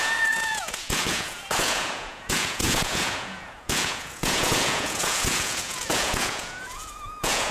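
Consumer aerial fireworks going off: a rapid string of sharp bangs, more than one a second, each dying away before the next, as shells launch and burst overhead.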